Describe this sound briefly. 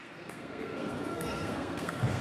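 Table tennis balls clicking off tables and bats from several matches in play around a sports hall, mixed with short high-pitched squeaks and a steady faint high tone.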